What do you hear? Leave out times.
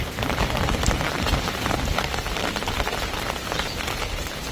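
Steady hiss of heavy rain.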